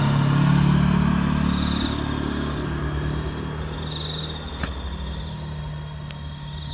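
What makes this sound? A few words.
vehicle engine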